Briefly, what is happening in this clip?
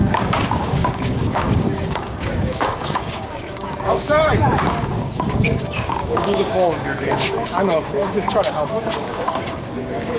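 Irregular sharp knocks of a paddleball game: the ball striking paddles, the wall and the concrete court. People's voices talk throughout.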